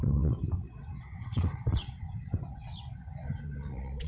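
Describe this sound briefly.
Small birds chirping over and over, with several dull thumps and knocks in between.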